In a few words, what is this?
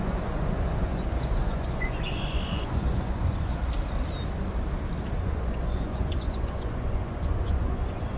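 jet airliner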